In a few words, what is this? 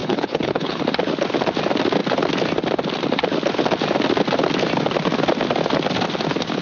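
horse hooves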